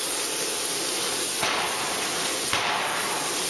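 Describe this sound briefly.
A 6-ton hydraulic die forging hammer strikes a red-hot crankshaft billet in its dies.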